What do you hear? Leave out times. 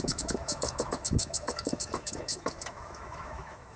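Socket ratchet clicking in quick runs as bolts on top of the cylinder head are worked loose.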